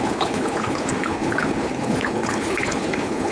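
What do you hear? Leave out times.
Coolant poured from a plastic jug through a funnel into a radiator filler neck, heard faintly as scattered small splashes and clicks of liquid over a low steady hum.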